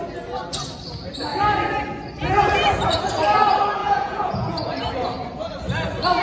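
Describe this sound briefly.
Indoor volleyball rally: sharp smacks of the ball off players' hands and arms and the floor, amid players' and spectators' voices echoing in a large gymnasium.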